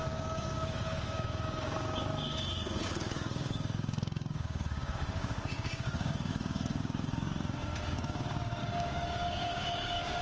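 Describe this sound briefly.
Traffic noise heard from a moving road vehicle.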